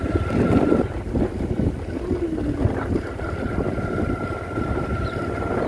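Motorcycle being ridden, its engine running under heavy wind buffeting on the microphone, with a thin steady whine that comes and goes twice.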